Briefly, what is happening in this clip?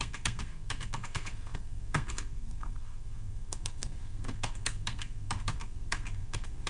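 Typing on a computer keyboard: irregular key clicks in quick runs with short pauses, over a steady low hum.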